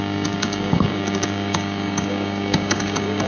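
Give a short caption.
Scattered keystrokes on a computer keyboard as a short terminal command is typed, over a steady electrical mains hum.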